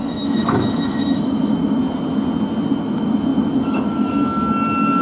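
Thameslink Class 700 electric multiple unit standing at a platform: a steady low hum with a high, steady whine from its electrical equipment that comes in strongly about four seconds in. A single short click about a second in.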